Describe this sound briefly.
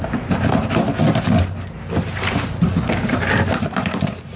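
Cardboard shipping box being opened and handled by hand: irregular crackling, scraping and rustling of cardboard and packing tape, with small knocks as the flaps are pulled and the shoebox inside is moved.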